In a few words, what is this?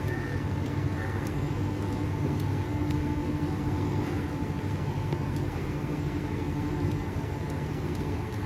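machine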